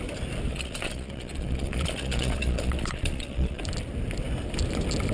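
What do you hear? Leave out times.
Mountain bike riding fast down a dirt trail: a steady low rush of tyre and wind noise, rising and falling with speed, broken several times by sharp clatters as the bike rattles over bumps.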